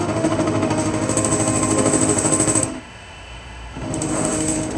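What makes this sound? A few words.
milling machine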